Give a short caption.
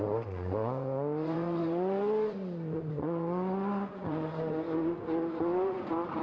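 MG Metro 6R4 rally car's naturally aspirated 3-litre V6 revving hard on a stage, its pitch climbing and dropping again and again as the driver works through the gears.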